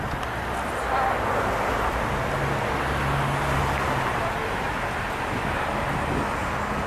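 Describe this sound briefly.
Wind blowing across the microphone.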